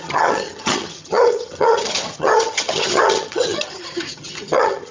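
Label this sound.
dog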